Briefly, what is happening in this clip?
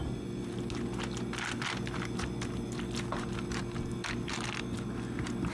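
Scattered clicks and taps of things being handled on a kitchen counter.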